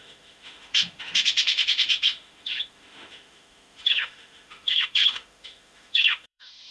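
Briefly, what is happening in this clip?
A flock of sun conures calling in short, loud bursts, one of them a rapid run of repeated notes. Before the calls, a steady high-pitched drone over a hiss cuts off suddenly.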